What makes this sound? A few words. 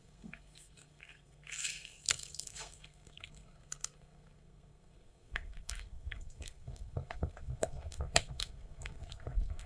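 whisk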